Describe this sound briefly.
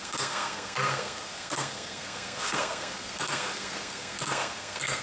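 Keys of a keyboard controller clacking as they are played, with no instrument sound.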